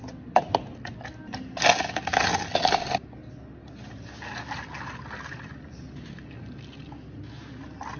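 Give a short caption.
Counter work in a bubble-tea shop over a steady low hum of equipment: clear plastic cups are pulled from a stack and knocked down onto the counter.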